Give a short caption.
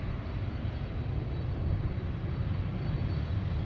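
Jet airliner's engines at takeoff power.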